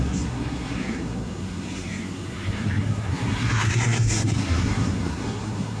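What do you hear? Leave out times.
A group of motorcycles riding past one after another, each engine swelling loud as it goes by and fading away.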